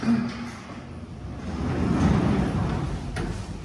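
Passenger lift's automatic sliding doors running, a rushing sound that swells to its loudest about two seconds in and then fades.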